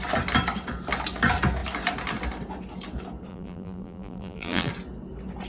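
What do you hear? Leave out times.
Dog eating from a stainless steel bowl.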